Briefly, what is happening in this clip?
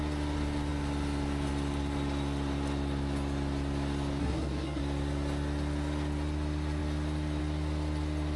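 Side-by-side UTV engine running at a steady pitch while driving a dirt trail, heard from on board the machine, with road and tyre noise beneath it.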